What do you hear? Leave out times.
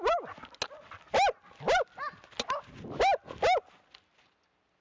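A dog barking loudly and repeatedly, close to the microphone, as it bays in a bear-baying trial.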